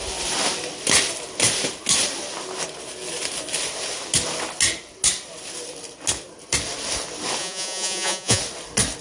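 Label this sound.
machete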